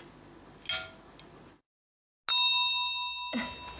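A metal spoon clinks once against a ceramic soup bowl about a second in. After a short silence, a bright bell-like ding rings out and fades over about a second.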